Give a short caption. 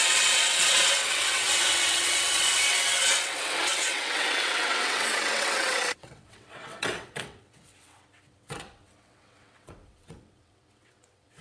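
Makita metal-cutting chop saw cutting through mild steel angle clamped in its vice.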